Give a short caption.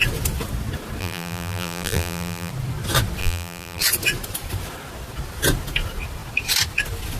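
Carving knife slicing into butternut wood in short whittling strokes.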